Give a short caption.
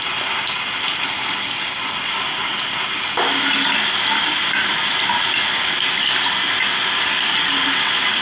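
Bathroom sink faucet running steadily, its stream splashing into the basin and over hands being rinsed.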